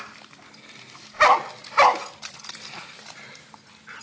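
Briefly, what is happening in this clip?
Dog play barks during rough wrestling.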